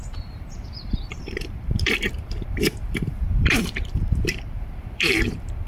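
Fork oil glugging and spluttering out of an upturned Honda Deauville fork leg into a plastic container. The gurgles are irregular, about one a second, several with a falling pitch.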